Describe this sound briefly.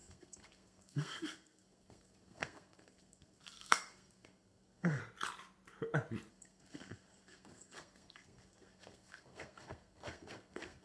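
A small dog chewing and crunching on a large raw carrot: irregular crisp crunches and bites, with a handful of louder knocks in between.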